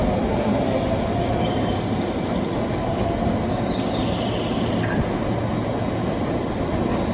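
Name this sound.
train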